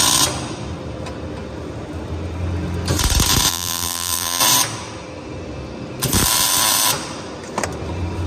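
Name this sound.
welder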